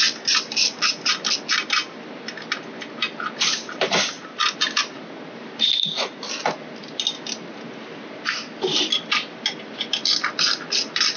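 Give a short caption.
Ratchet wrench clicking in quick runs of sharp ticks with short pauses between them, as bolts are backed out of a small engine's cover.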